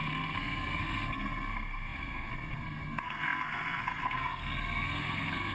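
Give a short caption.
Harley-Davidson police motorcycle's V-twin engine running under way, heard from the bike itself, its revs rising and falling again and again.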